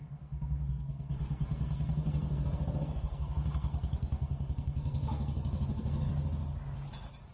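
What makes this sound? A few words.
motorcycle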